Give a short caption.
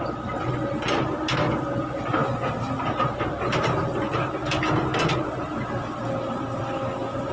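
Cat hydraulic excavator's engine running steadily while it digs.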